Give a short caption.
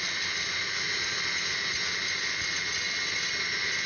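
Electric angle grinder cutting and grinding a steel beam.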